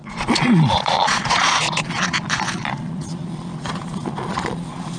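Close scraping and rustling handling noises in the first two seconds, with a short falling vocal sound about half a second in. A steady low hum follows.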